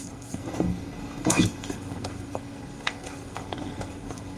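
A few small clicks and knocks from a camera and small parts being handled and set down on a work mat, with a faint steady hum underneath.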